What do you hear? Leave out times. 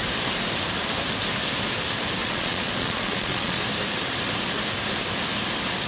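Heavy rain falling steadily, an even hiss.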